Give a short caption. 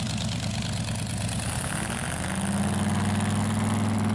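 Chevrolet 427 big-block V8 in a modified International Harvester W9 tractor, running at a steady low speed.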